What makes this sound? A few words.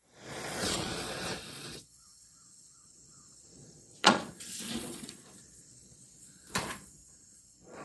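welding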